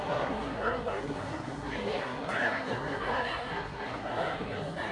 neoscenes: Bar Broadway at lunch
Sydney NSW, Australia